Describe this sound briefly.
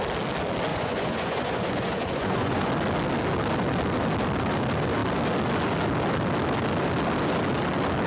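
Loud wind rush buffeting the onboard microphone of a Peugeot prototype race car at speed, with the car's engine running underneath.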